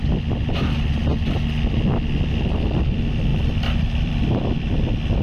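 Yanmar VIO50-6A mini excavator's diesel engine running steadily while the arm and bucket work, with a steady high whine over it. Two short clanks, about a second in and near four seconds in.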